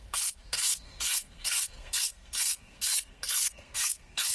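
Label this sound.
blade sharpening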